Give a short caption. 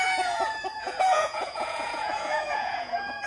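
A flock of roosters crowing again and again, one long crow after another, with hens and roosters clucking in between.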